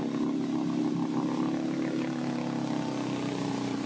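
A full-size SUV's engine running hard at high, steady revs as it ploughs through deep mud, a loud, even drone.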